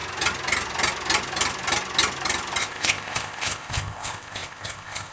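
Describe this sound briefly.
David Brown 990 tractor's four-cylinder diesel engine running on its freshly rebuilt cylinder head and valve seats, with an even, rapid firing beat.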